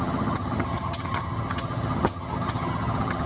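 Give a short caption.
Diesel engine of a Terex site dumper running at raised revs while its hydraulic skip tips forward to dump a load of earth.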